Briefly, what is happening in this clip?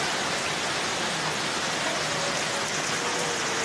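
Steady rainfall: an even, continuous hiss of rain pouring onto wet, puddled ground.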